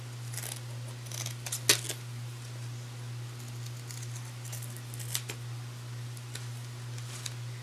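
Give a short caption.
Scissors cutting through layers of duct tape stuck to a slipper sole, in scattered separate snips.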